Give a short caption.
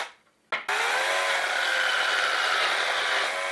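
Lynxx 40-volt battery chainsaw with a brushless motor cutting through pallet boards, the chain running at full speed in the wood. Several times the motor stops briefly and spins back up with a rising whine.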